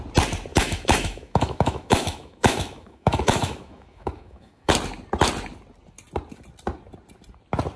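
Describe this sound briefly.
Handgun shots fired in quick pairs and short strings.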